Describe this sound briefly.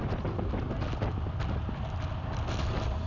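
Loud, steady wind buffeting on the microphone of a camera mounted on a racing bicycle at speed, with scattered sharp clicks and a faint steady hum that comes and goes.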